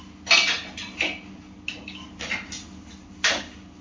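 A cloth wiping an electric ham slicer and hands handling it: about four short rubbing scuffs, over a faint steady low hum.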